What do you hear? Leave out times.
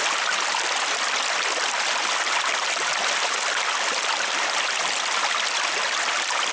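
Gentle creek water flowing steadily, an even, unbroken rush.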